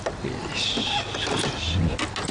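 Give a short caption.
Largemouth bass being scooped into a landing net beside a boat.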